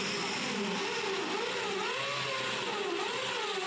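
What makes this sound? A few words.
power drill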